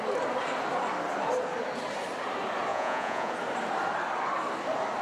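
Dogs barking among the steady chatter of a large crowd in a busy show hall, both continuing without a break.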